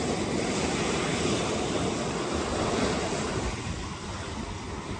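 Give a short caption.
Surf on a sandy beach.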